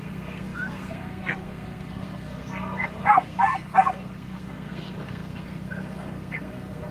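A dog barking: a couple of single barks early on, then a quick run of about four sharp barks about three seconds in.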